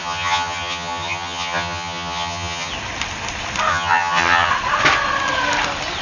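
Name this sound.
rooster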